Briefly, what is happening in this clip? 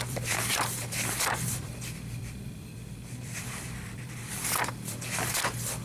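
Pages of a paper workbook being turned by hand.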